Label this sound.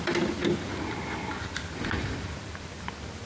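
remote control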